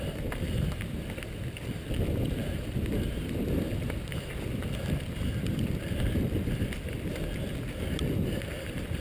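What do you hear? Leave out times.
Mountain bike riding fast down a dirt trail: wind buffeting the microphone over the rumble of tyres on packed dirt.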